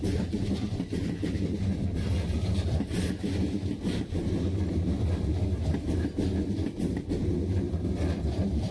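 JR Kyushu 787-series electric train of the 36+3 limited express pulling out of the station: a steady heavy rumble of the train moving along the track, with scattered clicks and knocks from the wheels and running gear.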